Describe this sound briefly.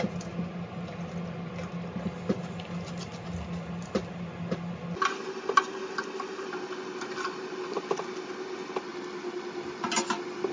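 Kitchen handling sounds over a steady low hum. Chopsticks and a mesh strainer give light clicks and clinks against a pot.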